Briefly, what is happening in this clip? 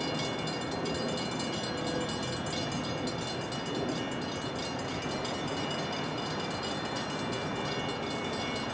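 A train heard off-picture.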